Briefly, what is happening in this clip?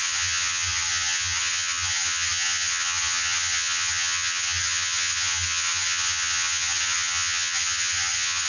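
Steady rain falling, an even hiss.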